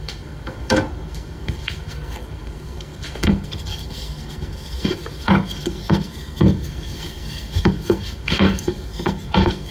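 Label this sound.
cutting board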